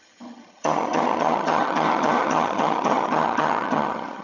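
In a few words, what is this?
hammer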